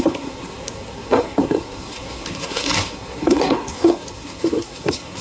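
Irregular light knocks and taps on a kitchen work surface as soft cheese is cut into four pieces and handled. There are about ten of them, bunched around the middle, with one brief crinkle a little after two and a half seconds in.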